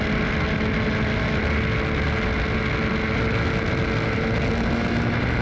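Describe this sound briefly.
Race car engine running hard through a heat race, heard loud from the cockpit over heavy road and wind noise.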